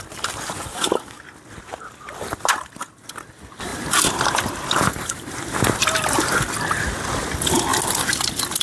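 Rubber boots wading in a shallow rocky tide pool, with sloshing and splashing of water. From about three and a half seconds in it gets louder and busier, with scattered sharp clicks and knocks as a metal pick works among the rocks and shells.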